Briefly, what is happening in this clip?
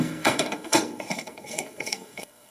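Spring and plastic parts being dropped into and fitted down the centre of a washing machine agitator.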